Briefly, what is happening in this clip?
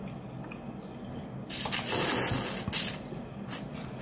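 Noodles being slurped off chopsticks: a few short sucking slurps early on.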